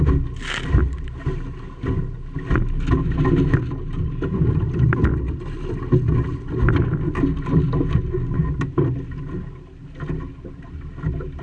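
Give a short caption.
Water splashing and slapping against the hull of a small wooden Optimist sailing dinghy under way, heard from on board, with a low rumble of wind on the microphone.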